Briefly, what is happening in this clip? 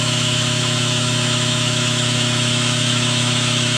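Stick blender running steadily, immersed in soap batter of oils and lye solution as it is blended toward trace.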